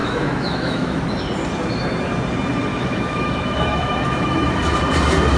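Subway train approaching through the tunnel into an underground station: a rumble that grows louder over the last couple of seconds, with a thin steady high whine from the wheels on the rails.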